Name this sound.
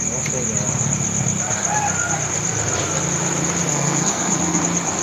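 crickets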